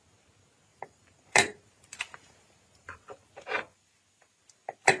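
Irregular small clicks and knocks of metal gun parts against a glass jar, the loudest about one and a half seconds in and another just before the end.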